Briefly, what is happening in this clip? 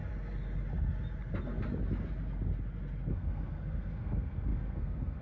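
Hitachi ZX130LCN-6 14-tonne tracked excavator running, its diesel engine held steady while the boom, arm and bucket are worked on the hydraulics, with a few clunks and knocks.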